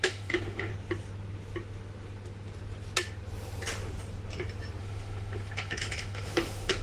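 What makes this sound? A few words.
metal parts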